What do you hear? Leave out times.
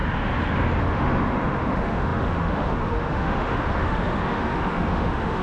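Road traffic passing.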